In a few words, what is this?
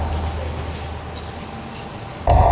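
dart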